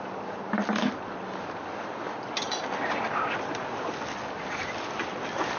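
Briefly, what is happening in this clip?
Light knocks, taps and scraping from a large melon and a plastic cutting board being handled on concrete, over steady outdoor background noise.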